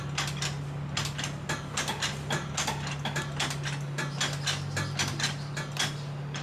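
Soldering iron working solder onto a rocker switch's terminals: irregular crackling clicks, several a second, over a steady low hum.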